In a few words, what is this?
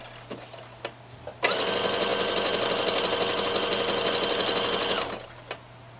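sewing machine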